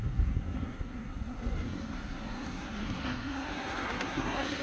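RC speedboat's motor running as a steady whine that rises slightly in pitch from about half a second in, with a water-spray hiss growing in the second half. Wind rumbles on the microphone in the first part.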